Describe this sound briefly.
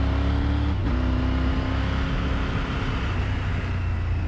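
Adventure motorcycle engine running under way, its pitch changing several times as the rider works the throttle and gears, over a steady rush of noise.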